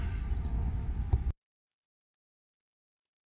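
A steady low rumble that cuts off abruptly under one and a half seconds in, followed by dead silence.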